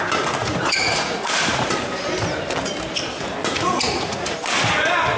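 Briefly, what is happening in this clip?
Badminton rally.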